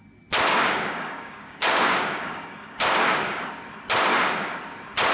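Five handgun shots fired about a second apart, each with a long echo in an indoor shooting range.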